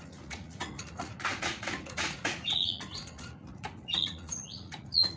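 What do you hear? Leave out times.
Female great tit calling in a cage: short high notes at irregular intervals, some in quick runs of three or four, the calls a female uses to prompt males to sing. Wings flutter and claws tick against the perches and wire between the calls.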